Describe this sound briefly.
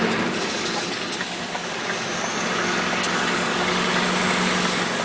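Straight-piped Scania R560 V8 diesel heard from inside the cab, pulling under load with its pitch climbing.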